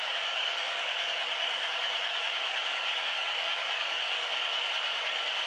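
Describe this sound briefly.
Hanta Duster 300 rug dusting machine running steadily as a rug passes through it: an even mechanical noise with a faint constant hum.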